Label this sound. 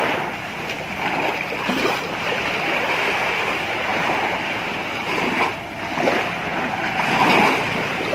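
ocean waves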